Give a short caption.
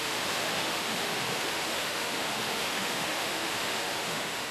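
Steady rain falling as an even hiss.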